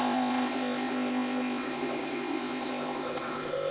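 Steady mechanical hum with a strong low tone and several higher overtones, unchanging, with a faint click about three seconds in.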